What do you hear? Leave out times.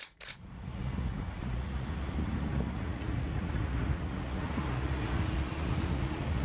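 The diesel engine of a Hyundai R220LC-9 tracked excavator runs steadily with a faint steady hum, under heavy wind buffeting the microphone.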